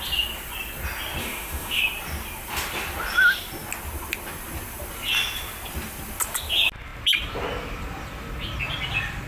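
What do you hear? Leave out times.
Caged red-whiskered bulbul singing.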